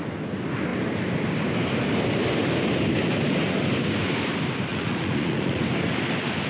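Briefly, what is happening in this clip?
Stormy sea surf.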